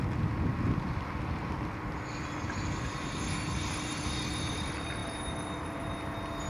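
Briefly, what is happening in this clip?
Diesel locomotive hauling a freight train of tank wagons slowly past, with a steady low engine and rail rumble.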